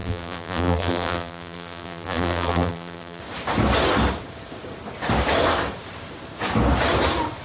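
Karate uniform (gi) trousers swishing each time the legs are snapped back in a kicking-retraction drill, five short crisp swishes about every second and a half, each with a soft thump of movement.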